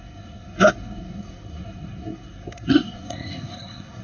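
Two short, sharp monkey calls: a loud one about a second in and a quieter one near three seconds.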